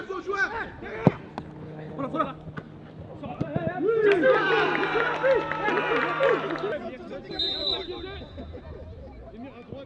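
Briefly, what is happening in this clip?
Several men shouting and cheering over one another after a goal.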